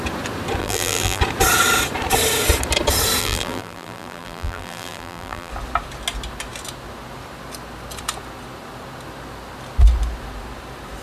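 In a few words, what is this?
electric screwdriver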